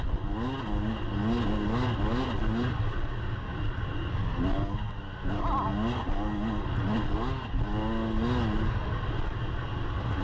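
The two-stroke single-cylinder engine of a 2023 Beta 300 RR Race Edition dirt bike being ridden hard, its pitch rising and falling again and again as the throttle is worked. The engine eases off briefly about four and a half seconds in, then picks up again.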